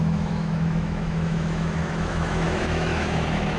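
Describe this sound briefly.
Road traffic.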